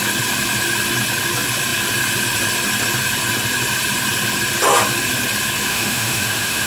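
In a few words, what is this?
running water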